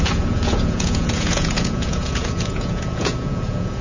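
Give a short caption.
Plastic packaging being handled as watches are taken out of a transparent bag: irregular crinkles and small clicks, over a faint steady hum.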